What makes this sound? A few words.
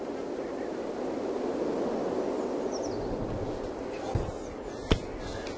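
footsteps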